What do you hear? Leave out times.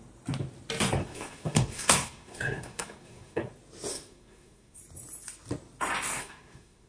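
A table knife scraping butter across a toasted cinnamon raisin bagel, with scattered clicks and taps of the knife and plate.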